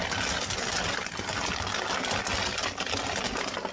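Frozen crinkle-cut fries poured from a plastic bag onto a baking sheet: a dense, continuous clatter of many small hard pieces landing, with the bag crinkling.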